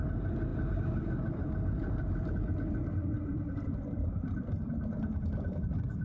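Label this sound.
car engine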